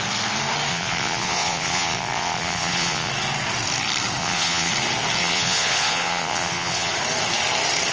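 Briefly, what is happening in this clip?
Several demolition derby cars' engines revving hard, their pitch repeatedly rising and falling as the cars accelerate and back off, over a dense din with scattered short bangs.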